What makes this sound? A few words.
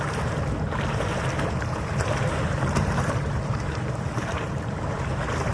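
boat engine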